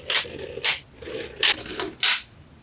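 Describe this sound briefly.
Small magnetic balls clicking as they snap together, in quick clusters of sharp clicks with short pauses between them.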